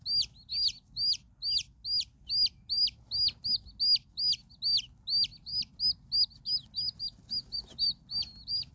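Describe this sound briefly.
Silkie chicks peeping steadily.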